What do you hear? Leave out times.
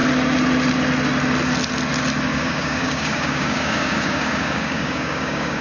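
New Holland TM140 tractor's diesel engine running steadily under load, driving a Shelbourne hedge trimmer, with a constant hum and a steady whirring rush from the cutting head.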